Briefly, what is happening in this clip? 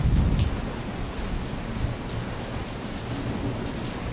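Steady heavy rain pouring down, with many small drop ticks, and thunder rumbling several times.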